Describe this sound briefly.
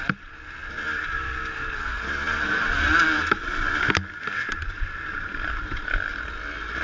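Dirt bike engine revving up and down as the bike is ridden hard along a rough trail, heard close up from the rider's camera, with a few sharp knocks from bumps.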